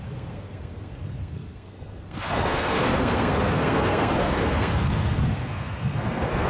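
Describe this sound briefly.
Surf washing up a sandy beach.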